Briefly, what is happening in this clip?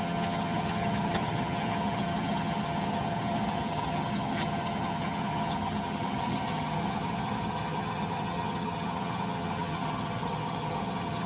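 Truck engine running with a steady low hum as the truck drives away, slowly fading.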